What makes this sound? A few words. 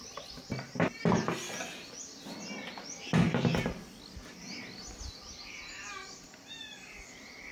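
handling clatter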